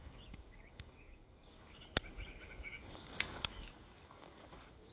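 Small birds chirping faintly, in short scattered calls, with a few sharp clicks: one about two seconds in and two close together near three and a half seconds in.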